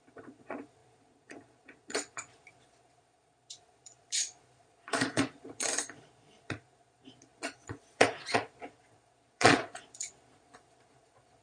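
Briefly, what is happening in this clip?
Scattered light clicks and clinks of small hard objects being handled, irregularly spaced, a few with a bright metallic ring, over a faint steady hum.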